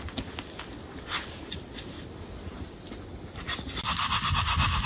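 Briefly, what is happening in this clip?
Green coffee beans being shaken and stirred in a tin pan over an open fire, dry beans rattling and scraping on the metal in the early stage of dry-roasting.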